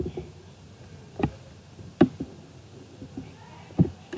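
A computer mouse clicking a few times over quiet room tone. There are sharp single clicks about one and a half seconds in, just after two seconds (the loudest) and at four seconds.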